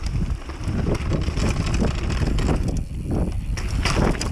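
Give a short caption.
Mountain bike descending a gravel and dirt trail: tyres rolling over the loose surface with frequent knocks and rattles from the bike over bumps, under a steady rumble of wind on the action camera's microphone.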